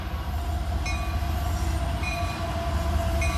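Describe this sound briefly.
A freight locomotive's multi-chime air horn sounds a grade-crossing sequence of long blasts with a couple of short ones. Beneath it, the heavy rumble of the passing diesel locomotives gives way to the clatter of double-stack intermodal cars rolling by.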